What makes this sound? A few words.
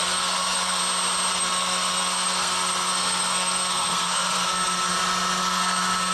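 router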